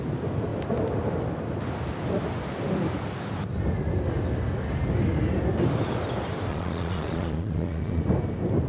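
Strong blizzard wind blowing hard: a loud, steady, low rushing rumble that shifts in tone every couple of seconds, with a faint thin whistle at times.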